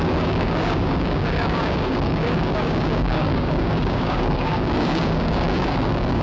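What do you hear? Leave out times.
A vehicle engine idling steadily under a constant loud hiss, with a few short, high beeps.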